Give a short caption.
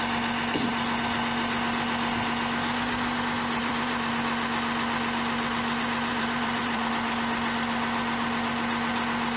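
Diesel engine idling steadily, with a strong constant hum.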